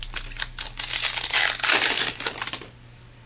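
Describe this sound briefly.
A foil wrapper of a 2024 Topps Series 1 hobby pack being torn open.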